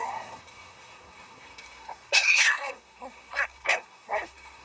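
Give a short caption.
Sixteen-day-old puppies yelping and squealing as they wrestle, in short high calls.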